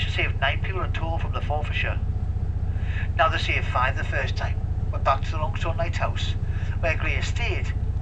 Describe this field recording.
Grey seal cruise ... Longstone Island ... commentary ... background noise ... lavalier mics clipped to baseball cap ...